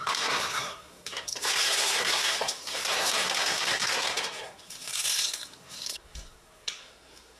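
A metal saucepan clanks and rings as it is set down on a gas stove's cast-iron grate. Then, for about three seconds, freshly popped popcorn rustles and crunches loudly on a foil-lined metal baking sheet as the sheet is handled, with a shorter burst of the same rustle about four and a half seconds in.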